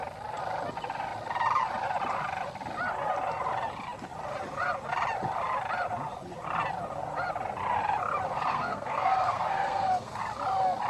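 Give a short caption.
A large flock of sandhill cranes calling, many birds at once in a dense, unbroken chorus of overlapping calls.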